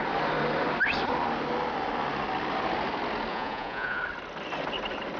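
Two sharp rising whistles about a second apart, then an old taxicab's engine running as the car drives up.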